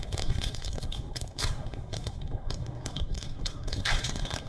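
Crinkling and tearing of a KitKat's individual wrapper being pulled open by hand: a run of irregular sharp crackles.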